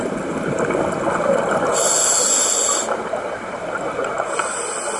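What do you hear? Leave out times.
Scuba diver breathing through a regulator underwater.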